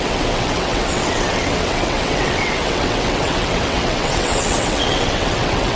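Steady, faint outdoor background noise from dry scrub country, with a few faint, short bird chirps partway through.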